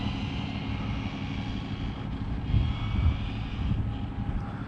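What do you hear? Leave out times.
Steady low drone of road traffic with wind buffeting the microphone.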